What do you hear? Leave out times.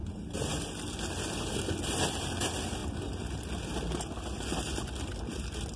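Paper or plastic food packaging being handled, crinkling and rustling.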